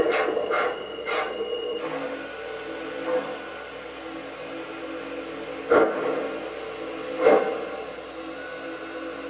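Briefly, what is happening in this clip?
MTH model 4-6-0 steam locomotive chuffing.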